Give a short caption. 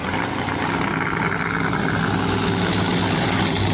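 Monster truck engines running and revving.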